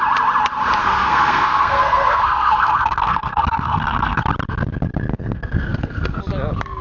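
Police car siren in a fast warbling yelp, which changes about four seconds in to a single slow wail that falls in pitch as it winds down.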